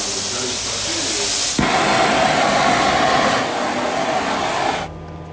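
Beef burger patties frying in a hot pan, a loud steady sizzling hiss. The sound changes abruptly a little past one and a half seconds in and cuts off sharply shortly before the end.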